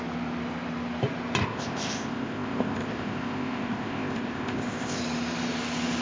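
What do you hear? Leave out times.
Fat sizzling in a cast-iron skillet as an egg fries, over a steady low hum.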